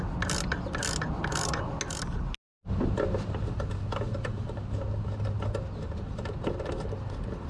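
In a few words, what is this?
ratchet wrench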